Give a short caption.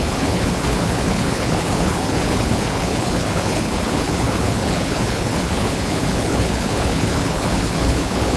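Waterfall pouring into a rock pool.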